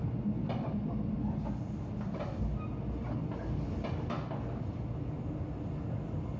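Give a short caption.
A train running past at night: a steady rumble of wheels on the rails with irregular clicks as the wheels cross rail joints.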